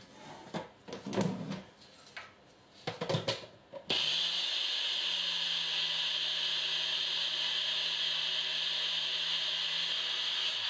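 Small personal blender grinding dry oat flakes into oat flour. A few knocks and clicks come as the cup is fitted onto the base, then the motor starts abruptly about four seconds in, runs steadily for about seven seconds, and stops.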